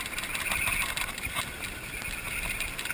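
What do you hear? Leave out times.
Baitcasting reel being cranked to retrieve line.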